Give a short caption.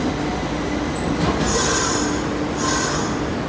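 Nagoya Municipal Subway Higashiyama Line 5050-series train pulling into the platform.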